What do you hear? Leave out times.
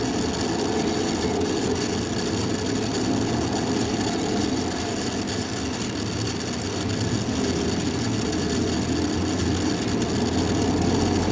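Molnija 18-jewel mechanical pocket watch ticking steadily over a low background rumble.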